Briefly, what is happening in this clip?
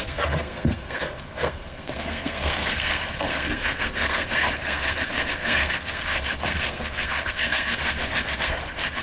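Paper kitchen towel rubbing rapidly over a small plastic toy hat, wiping off paint softened in brake fluid.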